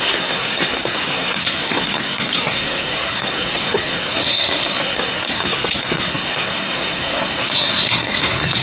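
Steady rain falling, with many scattered sharp drop ticks. A brief high rattle sounds about four seconds in and returns near the end.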